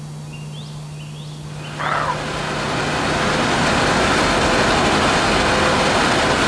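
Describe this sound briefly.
Loud, steady rushing roar of gas flares burning at a drilling site.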